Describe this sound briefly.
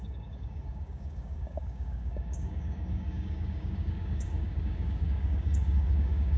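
CSX diesel locomotive leading a freight train toward the listener, its low engine rumble growing steadily louder throughout. A few short bird chirps sound above it.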